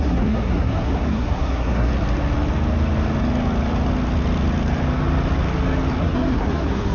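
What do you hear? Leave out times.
Large engine of heavy equipment running loudly, its speed stepping up and down repeatedly as the machine is worked.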